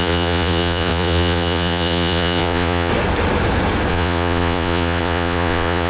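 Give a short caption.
Kwa-di Tabil-class ferry Chetzemoka's diesel engines running with a steady low rumble as it pulls away from the dock, over churning water.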